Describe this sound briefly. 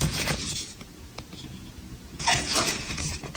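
Cardboard vape-kit box being handled: a few light taps and knocks.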